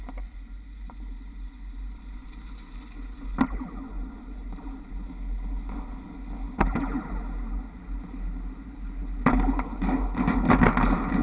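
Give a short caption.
Running noise picked up by a camera on a trolleybus's trolley pole: wind rushing over the microphone and the pole's collector shoes sliding along the overhead wires, with sharp clicks as the shoes pass fittings on the wire.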